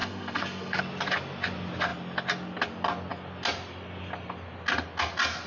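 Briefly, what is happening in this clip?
Work on metal.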